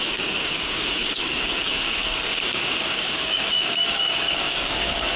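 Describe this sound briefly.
Steady insect chorus, a high buzzing in two bands.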